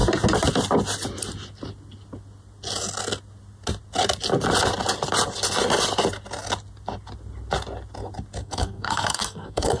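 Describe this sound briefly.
Scissors cutting through paper.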